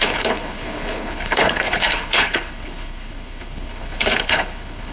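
A door latch and glass-paned French door being worked open: three clusters of sharp clicks and light knocks, the loudest at about two seconds in.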